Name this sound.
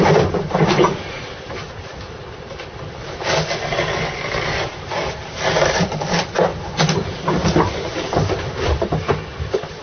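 leather cutting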